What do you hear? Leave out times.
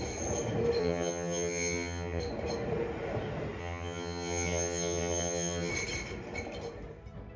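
A Seibu Railway electric train hauling a rake of cars comes out of a tunnel and passes close by at low speed.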